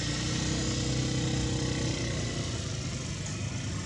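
A motor engine running steadily, a low even hum that holds its pitch.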